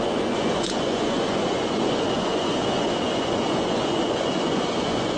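Mountain stream rushing over rocks, a steady, even watery rush. A single short click comes about a second in.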